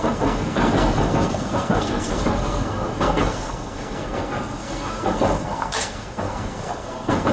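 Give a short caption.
JR Kyushu BEC819 series DENCHA battery-electric train heard from inside the car while running: a steady low rumble and hum, with irregular clatter and knocks from the wheels over the rails.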